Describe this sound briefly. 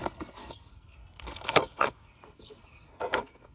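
Zamberlan GTX hiking boots stomping on cardboard boxes under a black plastic bag, crushing them flat.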